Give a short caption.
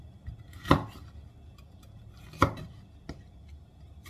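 Chef's knife slicing a red bell pepper on a wooden cutting board, the blade knocking on the board with each cut.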